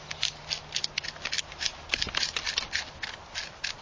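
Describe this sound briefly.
Scales being scraped off a sheepshead.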